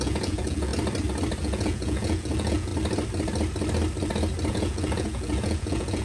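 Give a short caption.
1936 Ford 1.5-ton truck's flathead V8 running steadily while fuel is poured by hand into its open carburetor. It runs evenly with no rod knock.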